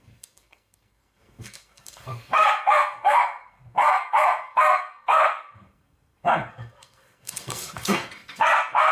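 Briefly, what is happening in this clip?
West Highland Terrier play barking.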